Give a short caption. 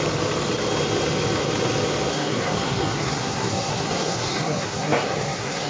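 DGM Smartfold 800SL Classic folder-gluer running at production speed, its belts and rollers carrying carton sleeves through: a steady, dense mechanical whir with a faint hiss.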